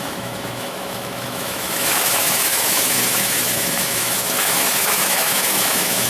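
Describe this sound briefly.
Dyson ball upright vacuum running with a steady motor whine while it is pushed back and forth into a pile of small crunchy plastic bits. The debris rattles and crackles as it is sucked up, and the noise swells and fades with each pass.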